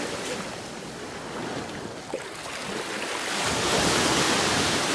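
Shallow sea surf washing in, with a small wave breaking and rushing in about two-thirds of the way through, where it swells loudest.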